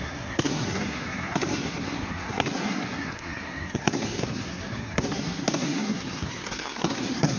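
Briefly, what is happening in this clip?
Aerial firework shells launching and bursting in quick succession.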